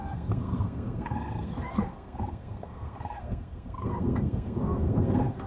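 A flock of sandhill cranes calling in flight: many short, overlapping calls, over a steady low rumble.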